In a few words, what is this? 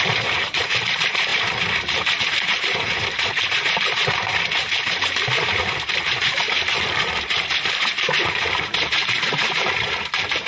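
splashing water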